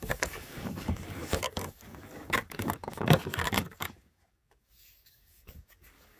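Handling noise: a quick string of knocks, scrapes and rustles as the camera is moved and set down beside a plastic Beyblade stadium, stopping about four seconds in.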